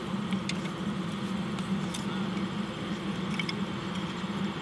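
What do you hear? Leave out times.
Small wood-burning live steam locomotive being stoked: scattered sharp clicks and knocks of wood blocks against the open firebox, over a steady low hum and hiss.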